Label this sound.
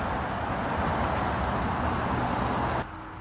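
background noise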